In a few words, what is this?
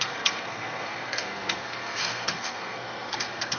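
cat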